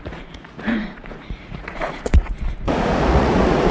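A few faint footfalls on a gravel track, then, about three seconds in, the steady rushing of a rocky mountain stream starts suddenly and becomes the loudest sound.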